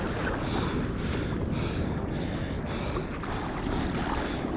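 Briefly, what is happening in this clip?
Sea water sloshing and splashing around a camera held at the water's surface while a bodyboarder paddles, with wind buffeting the microphone.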